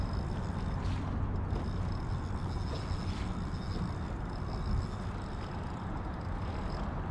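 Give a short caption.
Steady low rumble of traffic on the highway bridge overhead, with a faint high whine that comes and goes through most of it.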